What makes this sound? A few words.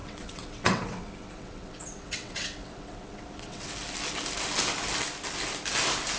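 eyepiece fitting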